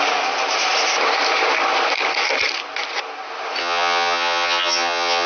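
Sand sprinkled from fingers and seashells set down on a china plate: a steady gritty hiss with several sharp clicks of shell on china, the loudest about two and a half seconds in.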